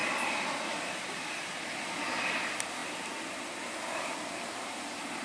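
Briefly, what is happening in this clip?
Twin-turboprop ATR 72-600 airliner on landing approach, its engines and six-blade propellers droning as it passes low overhead.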